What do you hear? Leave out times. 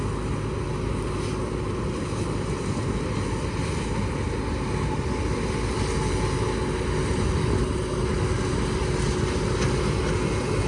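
CLAAS Mega 204 combine harvester running steadily while cutting and threshing dry flint corn, its diesel engine and corn header giving a loud, even drone.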